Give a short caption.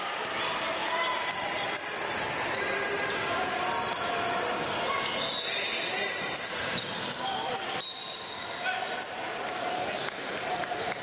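Youth basketball game sounds in a large, echoing gym: a basketball bouncing on the hardwood court, sneakers squeaking, and players and spectators calling out and chattering throughout.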